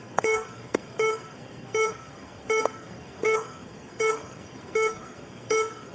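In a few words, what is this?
laptop beep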